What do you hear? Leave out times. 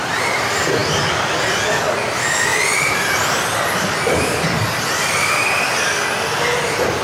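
Several electric RC off-road race cars lapping a track: high motor whines that rise and fall over and over as they accelerate and brake, over a steady hiss of tyres on the floor. There are a few short knocks, and the hall adds echo.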